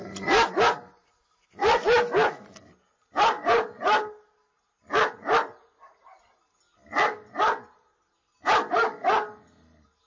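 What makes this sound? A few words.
dog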